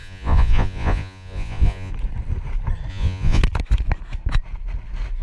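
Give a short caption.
Wind rumbling on the microphone, with rustling and sharp clicks from a hand working a baitcasting reel right against the camera.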